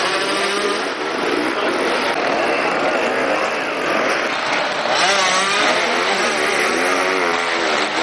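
Dirt-bike engines revving hard under load, the pitch rising and falling repeatedly as the enduro motorcycles climb a muddy, rutted slope.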